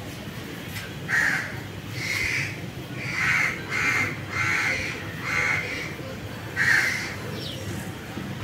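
A crow cawing repeatedly, about eight short harsh caws at uneven intervals.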